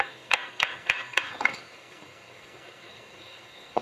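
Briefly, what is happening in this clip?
Metal engine parts being handled.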